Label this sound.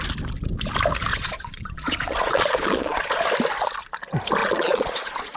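water splashing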